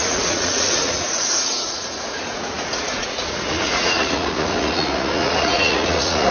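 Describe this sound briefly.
Double-stack container freight train passing close by: steel wheels clacking over the rails, with high-pitched wheel squeal at a few points.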